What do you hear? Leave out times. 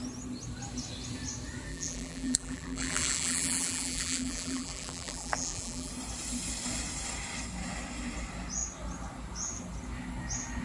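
Blue colour-smoke firework being set off.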